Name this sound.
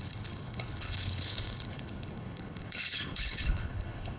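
knife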